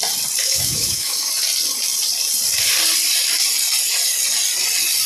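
Diced onion and capsicum sizzling in hot oil in a nonstick kadai as they are sautéed, a steady hiss, while a silicone spatula stirs them.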